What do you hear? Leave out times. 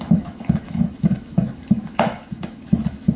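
Great Dane chewing and gnawing a raw deer shank.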